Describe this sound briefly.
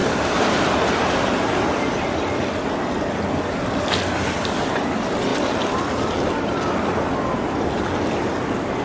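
Steady rush of sea waves and wind across the microphone.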